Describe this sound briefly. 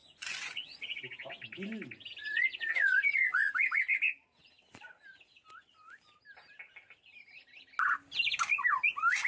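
White-rumped shama singing in short phrases of quick rising and falling whistled notes, spread throughout with brief pauses. A few short sharp noises fall between the phrases.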